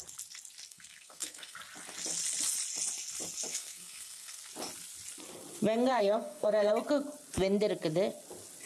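Sliced onions and dried red chillies sizzling in hot oil in a stainless steel pan, stirred with a steel ladle that clinks and scrapes against the pan; the sizzle is strongest about two and a half seconds in. A voice speaking in Tamil takes over for the last few seconds.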